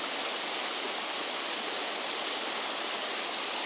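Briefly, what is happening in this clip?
Mountain stream running high after rain, rushing and splashing over boulders in small cascades: a steady rush of water.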